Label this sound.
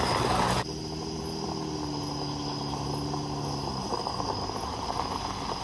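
car engine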